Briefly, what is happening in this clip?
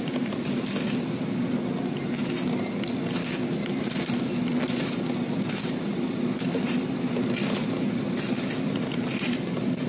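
Pencil being turned in a German-made brass hand-held sharpener.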